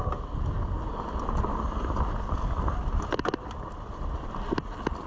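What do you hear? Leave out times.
Mountain bike riding along a dirt trail: wind buffeting the microphone and tyre rumble, with scattered clicks and rattles from the bike over the bumps.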